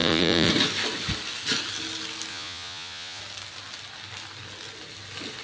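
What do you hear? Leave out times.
Spatula scraping and tossing instant noodles in a steel wok over a steady sizzle of frying.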